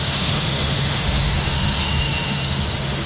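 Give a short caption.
Small radio-controlled model biplane flying overhead: a thin, high whine from its motor and propeller that wavers up and down in pitch, over a steady low hum.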